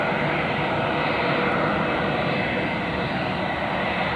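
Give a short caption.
Airbus A320's IAE V2500 turbofan engines running at taxi power: a steady jet rush and whine that grows louder past the midpoint as the airliner turns toward the listener.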